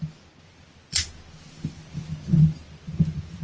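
A folding pocket knife's blade flicks open and locks with one sharp click about half a second in, amid soft handling noise of a plastic-wrapped CD box.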